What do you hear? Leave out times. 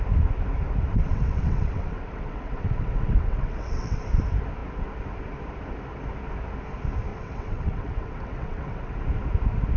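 Low, uneven background rumble with a faint steady hum underneath, and no speech.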